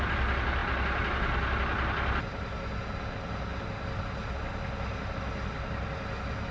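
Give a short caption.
Heavy diesel truck engine idling steadily.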